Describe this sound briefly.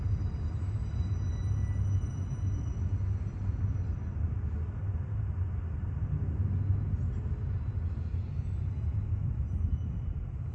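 A train's cars rolling past on the rails with a steady low rumble throughout.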